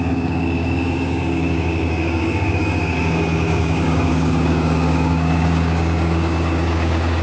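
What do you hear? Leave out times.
John Deere 6210R tractor's six-cylinder diesel engine running steadily under load as it pulls a mounted plough through the soil, with a high whine over the engine note.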